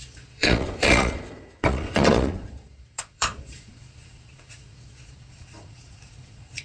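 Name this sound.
hammer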